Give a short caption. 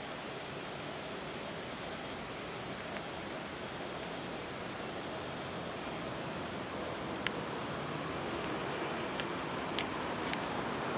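Steady, high-pitched insect chorus shrilling without pause, over a low background hiss.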